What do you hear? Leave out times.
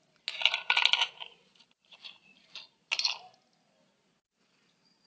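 Siamese cat grooming itself close to the microphone.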